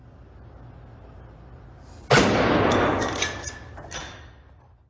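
Grain dust explosion in a small demonstration model: about two seconds in, a sudden loud whoosh-bang, followed by a few sharp cracks over the next two seconds before it dies away.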